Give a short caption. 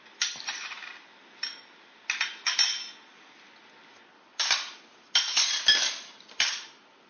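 Toddler banging a Borosil glass bowl against other tableware on a table.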